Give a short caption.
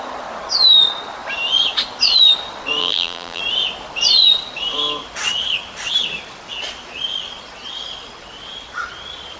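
Rapid, repeated high bird calls.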